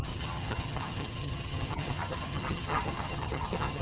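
Cotton swab rubbing and scratching faintly over wet acrylic paint on a canvas, softening the paint, over a low steady hum.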